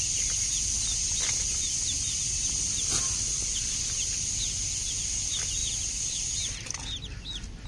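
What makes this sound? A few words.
chick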